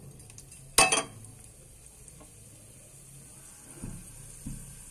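Mustard seeds sizzling in hot oil in a metal kadhai, with a few soft pops near the end. A sharp knock about a second in is the loudest sound.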